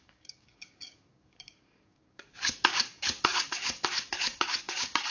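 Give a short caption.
A kitchen knife being sharpened.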